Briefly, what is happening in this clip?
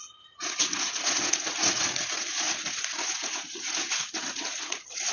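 Clear plastic bag crinkling and rustling as hands pull it off an inverter unit.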